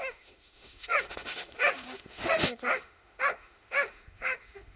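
A dog barking repeatedly in short barks, about two a second, starting about a second in.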